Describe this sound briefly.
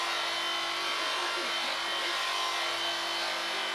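Electric sheep-shearing handpiece running continuously as it cuts through a sheep's fleece: a steady motor hum and buzz.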